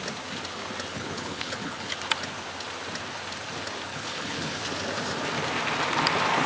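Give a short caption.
Heavy rain pattering on a car's roof and windshield, with scattered sharp drop ticks.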